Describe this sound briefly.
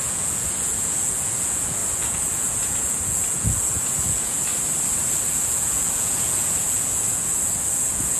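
A steady high-pitched drone of insects in the summer trees over a soft haze of wind.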